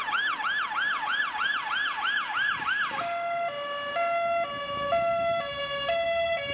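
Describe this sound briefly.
UK ambulance sirens.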